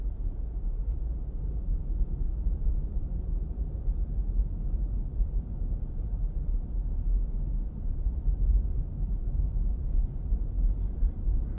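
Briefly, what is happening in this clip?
Low, steady rumble of a car driving, engine and road noise as picked up by a dashcam microphone inside the car.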